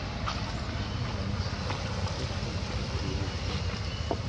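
Steady wind rumbling and buffeting on the microphone outdoors, with a few faint short ticks.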